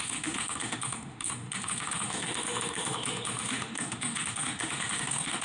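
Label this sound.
computer keyboard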